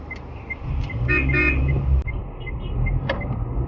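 A car horn sounds two short blasts just over a second in, over the low rumble of road traffic. Faint, even ticking runs underneath at about two or three ticks a second.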